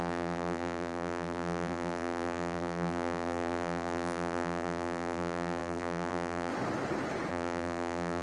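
Steady rush of a partly ice-covered river, its water running past rocks and ice.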